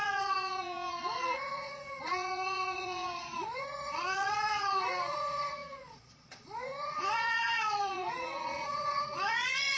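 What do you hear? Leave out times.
Two cats yowling at each other in a standoff, long wavering wails that rise and fall and overlap.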